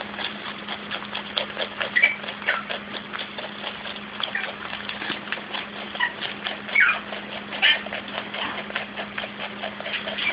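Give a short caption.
Flemish giant rabbit chewing parsley fast and without a break: a quick, continuous run of small crunching clicks, with a few louder crunches now and then. A steady low hum sits underneath.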